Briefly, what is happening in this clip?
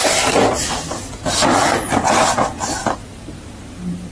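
Crinkly plastic packaging rustling and crackling in three short bouts as a toy-car blister pack is handled.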